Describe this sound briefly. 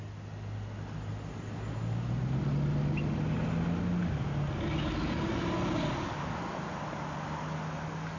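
Bugatti Chiron Sport's quad-turbo W16 engine running steadily at low revs while the car rolls slowly.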